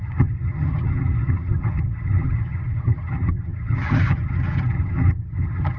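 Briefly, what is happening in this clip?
Wind buffeting the microphone and water rushing and slapping along the hull of an MC-Scow sailboat heeled over and sailing upwind through chop.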